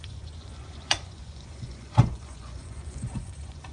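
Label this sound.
metal parts handling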